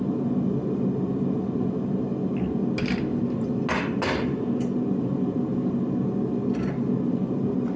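Steel tongs and metal stock clinking and clanking on a workbench as they are picked up and handled. There are several scattered clinks, the two loudest a little over three and a half seconds in, over a steady low rumble.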